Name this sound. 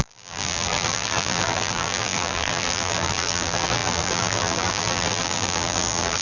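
truck engine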